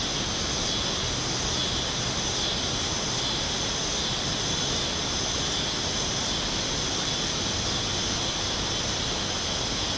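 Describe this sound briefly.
Steady chorus of insects singing from the trees, an even high-pitched buzz that holds without a break over a faint background hiss.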